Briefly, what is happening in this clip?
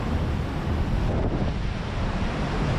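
Steady, loud roar of a waterfall dropping into a narrow rock gorge, mixed with a shallow stream rushing over stones, and low buffeting from spray and wind on the microphone.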